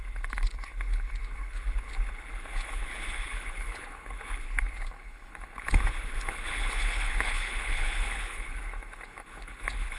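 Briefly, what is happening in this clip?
Wind buffeting an action camera's microphone while a mountain bike's tyres roll over a loose dirt and gravel trail, with knocks from bumps and jumps now and then.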